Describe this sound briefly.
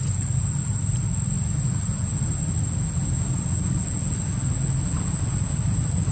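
Steady, high-pitched drone of insects, one held note, over a low rumble.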